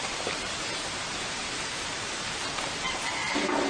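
Steady background noise at an open-air food stall, with a short pitched voice-like call near the end.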